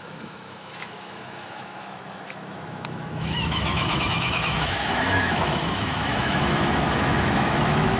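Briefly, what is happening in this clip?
Steady low road and engine rumble inside a moving car.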